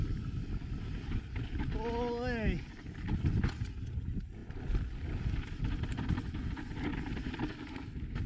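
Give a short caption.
Enduro mountain bike ridden fast down a dry, loose, dusty trail: a constant rush of tyres over dirt and wind, with frequent knocks and rattles from the bike.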